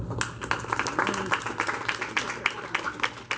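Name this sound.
applause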